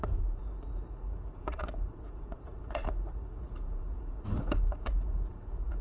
Sound effects > Objects / House appliances
MECHLtch-Blue Snowball Microphone, MCU Jewerly Box, Unlatch, Latch Nicholas Judy TDC
A jewelry box unlatching and latching.
Blue-brand, Blue-Snowball, foley, jewelry-box, latch, unlatch